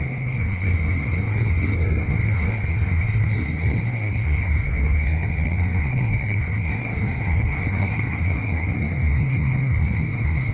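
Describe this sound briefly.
Evening insect chorus of crickets: a continuous high trill.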